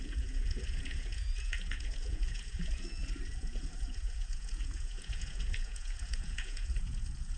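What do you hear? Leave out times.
Underwater water noise heard from a camera in the water, with low rumbling and sloshing.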